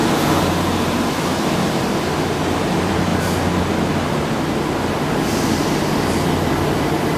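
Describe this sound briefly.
Class 769 bi-mode multiple unit drawing slowly past along the platform: a steady low engine hum that steps up and down in pitch.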